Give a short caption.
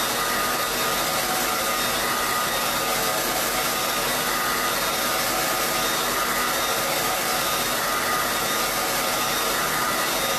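Handheld hair dryer running steadily, an even rush of blown air with a steady high hum, drying wet paint.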